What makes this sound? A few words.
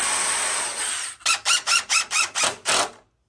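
power drill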